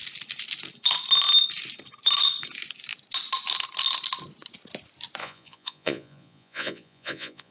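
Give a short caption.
Chunks of scrap brass clinking and ringing against each other and a steel-pipe crucible as they are dropped and packed in by hand.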